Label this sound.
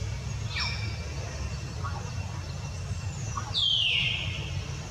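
monkey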